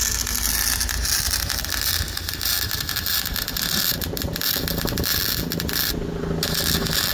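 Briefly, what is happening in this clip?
Electric arc welding on a steel car exhaust pipe.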